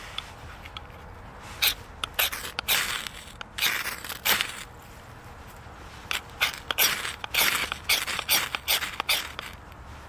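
Ferrocerium rod struck with the spine of a knife, throwing sparks onto tinder of dry leaves and wood shavings: two runs of quick scraping strikes, each a few seconds long, with a short pause between them.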